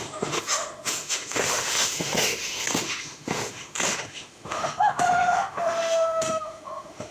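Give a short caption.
Hikers' footsteps and trekking-pole taps on a dirt trail, a run of irregular crunches and clicks.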